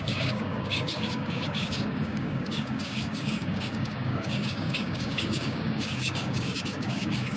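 Black marker pen writing on card paper: an irregular run of short, quick strokes as letters are drawn.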